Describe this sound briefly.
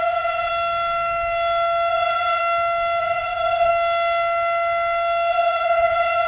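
Erick Electric outdoor warning siren sounding the steady alert signal on test: one loud held pitch with overtones that does not rise or fall, its level swelling and dipping slightly.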